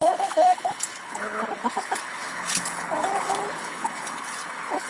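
Several hens clucking in a run of short calls while they forage on a compost pile, loudest in the first second, with a few light clicks.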